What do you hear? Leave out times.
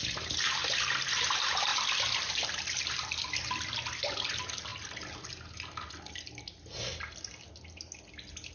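Tap water running into a stainless steel bowl in a sink while hands scrub and swish pieces of raw turkey neck, splashing.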